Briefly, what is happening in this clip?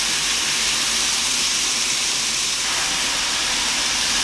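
N gauge model freight train running on the track layout: a steady, even rolling hiss of its wheels on the rails and its running gear, with the train set at a fairly high speed.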